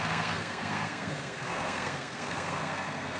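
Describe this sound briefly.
Case 1494 tractor's diesel engine running steadily as the tractor drives slowly across grass.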